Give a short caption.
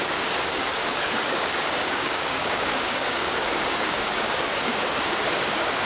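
Torrent water rushing steadily.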